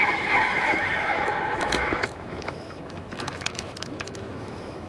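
Fishing reel winding in a hooked mackerel: a dense whirring buzz for about two seconds that stops suddenly, followed by scattered light clicks and taps.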